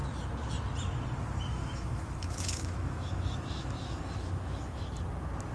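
Steady low background rumble with a few faint, short high chirps through the middle and a brief hiss about two and a half seconds in.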